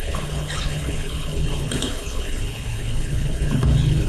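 Computer mouse clicks as line points are placed in a CAD sketch: a sharp click at the start and another about two seconds in, with a fainter one between. Under them runs a steady low hum.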